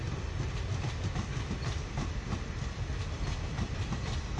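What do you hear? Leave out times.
A long passenger train's blue coaches rumbling past, their wheels clattering over the rail joints in a steady clickety-clack.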